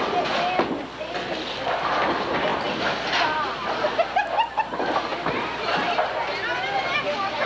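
Indistinct chatter of several people talking over one another, a steady background babble.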